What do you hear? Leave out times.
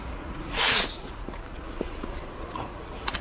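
Plastic cycling water bottles being handled: a scatter of light clicks and taps from caps and bottles.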